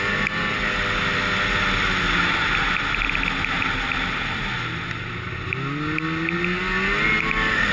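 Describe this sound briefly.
Snowmobile engine running under way, its pitch rising and falling several times as the throttle is opened and eased, over a steady rush of wind and track noise, with scattered sharp clicks.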